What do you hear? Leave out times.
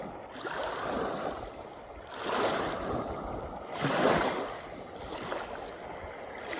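Small sea waves washing onto a pebble beach.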